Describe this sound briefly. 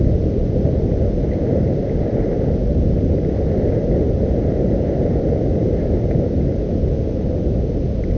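Wind and tyre-on-dirt rumble on the microphone of a camera riding a mountain bike down a forest trail: a steady low rumble with no sharp knocks.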